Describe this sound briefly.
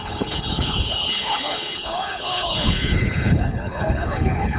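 Football match commentary: a voice calls the play.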